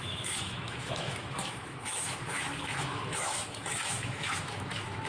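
Hand squishing and mixing a thick banana, fenugreek and gram-flour pakora batter in a steel bowl: a run of soft, wet squelches at an uneven rhythm.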